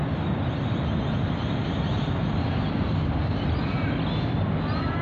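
Steady outdoor background noise. From about three seconds in, a bird chirps a run of short, high calls.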